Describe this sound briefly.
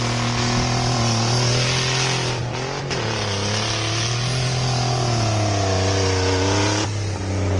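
Chevrolet 4.3-litre V6 truck engine, fitted with a homemade turbo, running hard as the truck is driven.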